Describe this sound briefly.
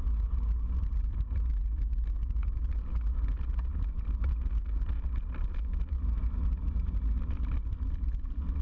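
Wind buffeting an action camera's microphone with a steady low rumble, over mountain-bike tyres crunching on gravel and the bike rattling.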